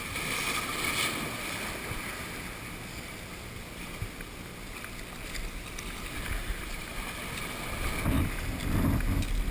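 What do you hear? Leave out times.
Sea surging and washing over a rock ledge, with wind buffeting the microphone.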